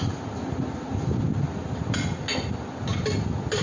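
Several sharp clinks and knocks of a metal-and-glass chandelier shade being handled and fitted onto its holder, most of them in the second half, with low rubbing and handling noise in between.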